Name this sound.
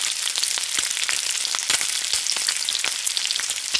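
frying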